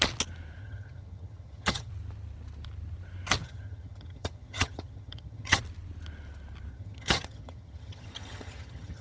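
Hand-held fire starter being struck again and again to throw sparks onto a tuft of lint: about seven sharp scrapes, a second or so apart, until the lint catches about seven and a half seconds in with a soft flare of noise.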